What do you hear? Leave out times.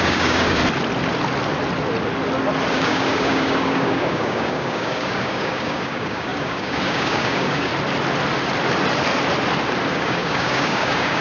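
Outboard engine of a rigid inflatable speedboat running steadily at speed as it passes, under a haze of wind and water noise.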